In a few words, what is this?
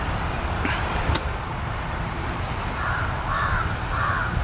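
crow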